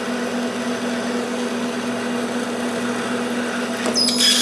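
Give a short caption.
Old Monarch engine lathe running under power with a steady gear hum while a carbide insert turns down a round bar of mystery metal in light cuts.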